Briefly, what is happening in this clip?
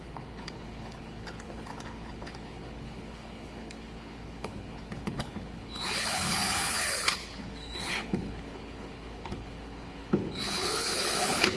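Stanley cordless drill/driver driving the screws that fasten a plastic lampholder to its junction box.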